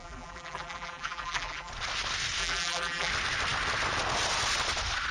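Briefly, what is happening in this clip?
Fishing boat running at speed: wind buffeting the microphone over the hull slapping and spraying through the water.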